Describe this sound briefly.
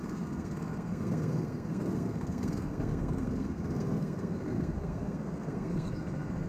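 Go-kart engines idling steadily.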